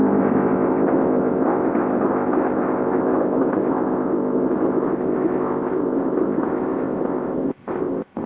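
A sounding rocket's motor firing at launch: a loud, rough, steady rush of noise that starts suddenly, then breaks up into short choppy bits and cuts out near the end.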